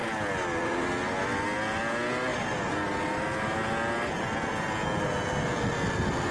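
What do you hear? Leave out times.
Warmed-up Suzuki TS200R's single-cylinder two-stroke engine under way, revving up through the gears: its pitch climbs and drops with each shift, several times in a row.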